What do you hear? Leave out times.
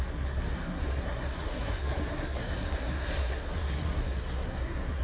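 Steady low rumble of idling and slow-moving traffic, with a semi-trailer truck close ahead.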